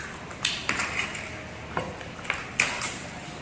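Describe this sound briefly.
Cutlery clinking and scraping against serving dishes.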